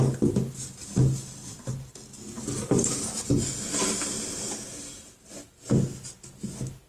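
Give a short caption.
Close handling noise around a small wooden easel: irregular rubbing and scraping in bursts.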